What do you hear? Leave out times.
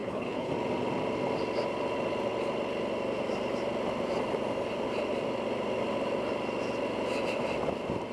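Yamaha XT1200Z Super Tenere's parallel-twin engine running steadily at road speed, heard through a mic inside the rider's helmet.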